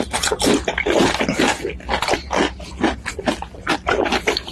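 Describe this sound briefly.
Close-miked slurping of bubble milk tea through wide boba straws, mixed with the wet clicking of tapioca pearls being chewed.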